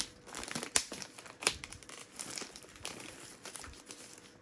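Clear plastic packaging bag crinkling in irregular crackles as hands handle the fan wrapped inside it.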